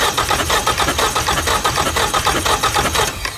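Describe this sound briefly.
1989 Ford Probe GT's 2.2-litre turbo four-cylinder being cranked over on the starter without catching, the number one spark plug removed.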